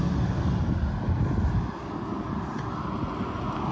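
Wind buffeting the microphone outdoors: a steady low rumble with some hiss, dipping briefly about halfway through.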